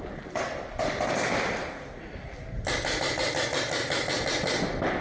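Paintball marker firing a rapid string of shots, about six a second, for some two and a half seconds starting about three seconds in. A loud scuffing rush about a second in comes before it.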